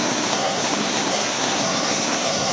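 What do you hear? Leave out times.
Turia river running strongly.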